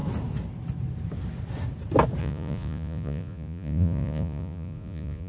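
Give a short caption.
Small metallic clicks and clinks of snap ring pliers and a snap ring being handled at the steering shaft.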